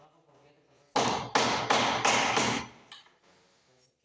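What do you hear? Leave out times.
Hammer blows on a wooden window frame.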